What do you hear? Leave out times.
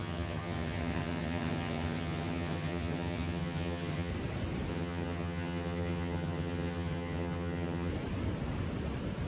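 Atlantic surf washing and breaking over rocks in a steady roar of noise, with wind buffeting the microphone.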